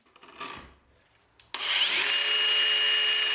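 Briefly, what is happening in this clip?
Angle grinder motor running with a metal rod mounted on its spindle.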